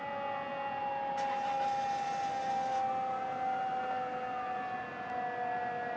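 Fire apparatus sirens: a loud steady tone that slowly sinks in pitch, under a wailing siren that sweeps down, up and down again. A burst of hiss starts about a second in and lasts a little over a second.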